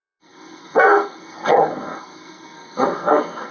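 A dog barking in play: two loud barks a little over half a second in, then two softer barks near the end.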